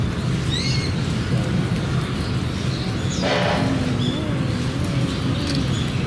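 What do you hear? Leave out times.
Open-air ambience of small birds chirping over a steady low hum, with faint voices of other visitors in the distance.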